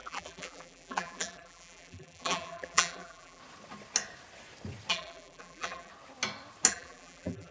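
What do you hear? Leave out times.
Metal clinks and clicks of a wrench working the bolt on a steel gate's hinge bracket: about a dozen sharp strikes at uneven intervals.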